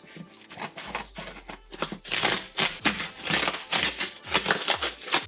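Cardboard shipping box being torn open by hand: packing tape and cardboard flaps ripping and crackling, much busier and louder from about two seconds in.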